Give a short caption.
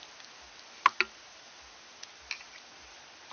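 Bamboo skewers clicking and knocking against a metal tray as skewered snake pieces are turned in flour: scattered light taps.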